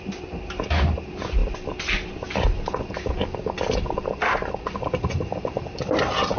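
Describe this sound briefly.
Macaroni being stirred with a spoon through evaporated milk and melted cheese in a metal pot.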